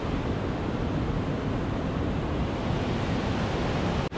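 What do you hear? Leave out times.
Steady rush of a mountain stream and waterfall, with three brief gaps where the sound drops out.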